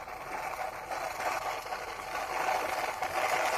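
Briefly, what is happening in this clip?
Plastic toy dump truck pushed by hand over dirt and dry straw: its wheels scraping and rattling, with its load of stones rattling in the tipper and the straw rustling.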